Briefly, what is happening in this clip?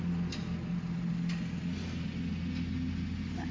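A steady low machine hum, with a few light clicks over it.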